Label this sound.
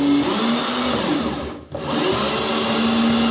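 drill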